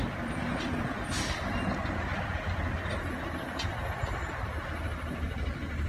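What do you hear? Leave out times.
Front-loading garbage truck's diesel engine running steadily as the truck rolls slowly up the street.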